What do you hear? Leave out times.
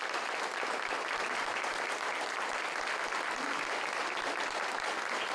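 Audience applauding steadily: dense, even clapping from many hands at once.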